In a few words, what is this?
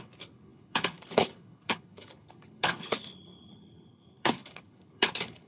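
orbital sander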